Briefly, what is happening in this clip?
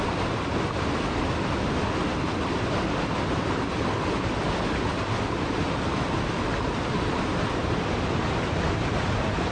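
Loud, steady rush of white-water rapids and small cascades pouring between boulders in a rainforest creek.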